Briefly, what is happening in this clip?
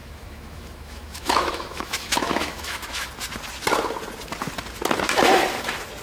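A tennis rally.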